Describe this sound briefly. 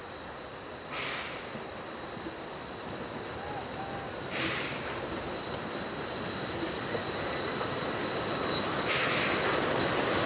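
A Puffing Billy narrow-gauge train coming downhill and rolling past, its rumble growing steadily louder, with a few short bursts of noise along the way.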